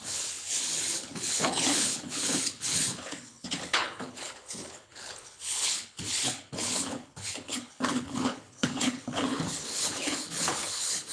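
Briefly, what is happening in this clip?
Irregular scraping and rubbing: plaster being pressed and smoothed into the joints between the wooden boards of a beamed ceiling.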